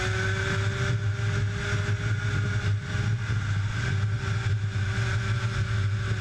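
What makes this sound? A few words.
kart engine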